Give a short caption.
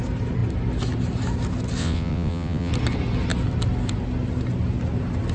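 A sheet of paper being folded and creased by hand into a paper boat: scattered crisp crinkles and rustles over a steady low hum.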